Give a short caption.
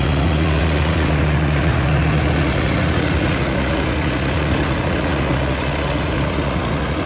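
Sonalika Tiger DI 55 4WD tractor's diesel engine running steadily under load as it pulls a rotary tiller through a flooded paddy field.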